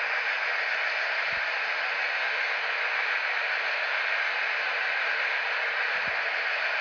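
Steady, even hiss with a few faint ticks.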